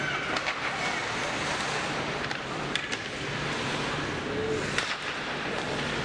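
Ice rink ambience during a hockey game: a steady rush of skates scraping on the ice with spectators talking faintly, and two sharp clacks about two and a half and four and a half seconds in.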